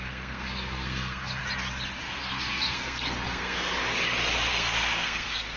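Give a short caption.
A motor engine hums steadily at a low pitch.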